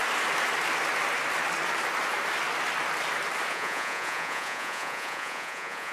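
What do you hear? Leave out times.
Audience applauding steadily.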